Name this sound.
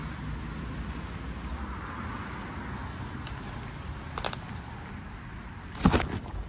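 road traffic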